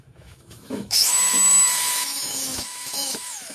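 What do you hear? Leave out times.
Hammer driving a steel cold chisel into metal.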